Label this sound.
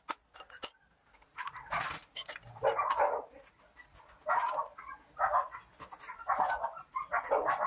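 dog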